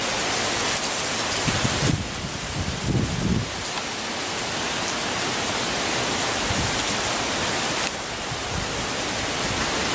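Hurricane-force wind and rain: a steady rushing noise of rain and wind through the trees, with two louder low gusts about one and a half and three seconds in.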